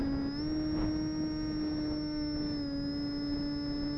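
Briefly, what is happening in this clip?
Motor and propeller of a radio-controlled model flying boat, recorded onboard in flight: a steady pitched drone with a high whine above it, stepping up and down in pitch as the throttle changes.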